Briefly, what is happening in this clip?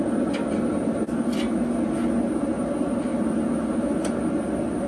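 Steady drone of a running Recteq Bullseye pellet grill's fan, an even hum with a few faint clicks.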